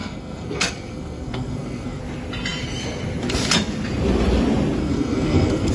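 Machine-shop noise at a CNC lathe: a steady mechanical rumble with sharp metallic clicks as the chainsaw crankcase is clamped into the chuck, the loudest about three and a half seconds in. Near the end the lathe's sliding enclosure door closes and a short rising whine follows.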